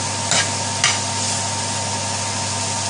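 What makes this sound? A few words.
frying pan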